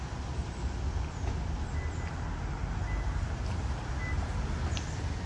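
Steady low outdoor rumble, with a few short, faint high chirps scattered through it.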